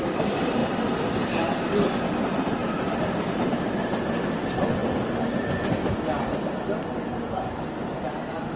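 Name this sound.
train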